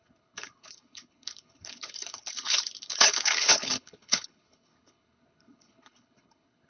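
A hockey card pack's shiny wrapper being torn open by hand: a few short crinkles, then a dense crackling tear, loudest around two and a half to three and a half seconds in.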